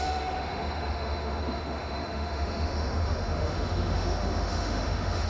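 Passenger train rolling slowly through a station yard: a steady low rumble, with a thin high tone that slides up in pitch about halfway through.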